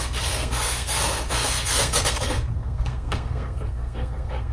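Paintbrush rubbing paint onto a canvas in quick, scratchy strokes, stopping about halfway through.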